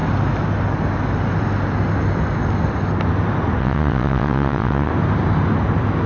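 Steady low rumble of airliner jet engines heard across the apron, with a faint high whine above it.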